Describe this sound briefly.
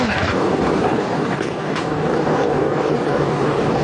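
A bamboo train (norry) running along the rails: a steady clattering rattle from the platform and wheels, with a few sharp clacks as the wheels cross rail joints.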